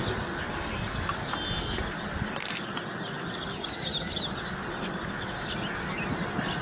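Many small birds chirping in short, high calls over a steady outdoor background hiss, with a sharp click about two and a half seconds in.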